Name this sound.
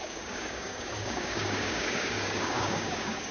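water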